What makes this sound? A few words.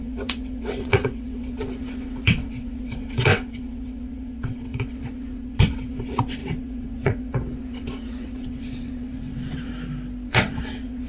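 knife sheath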